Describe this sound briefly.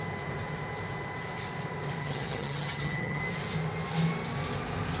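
Zurich tram running along its tracks, heard from inside the car.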